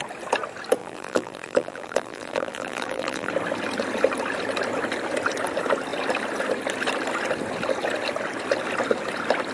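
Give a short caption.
Water lapping and trickling, with many small irregular ticks and splashes.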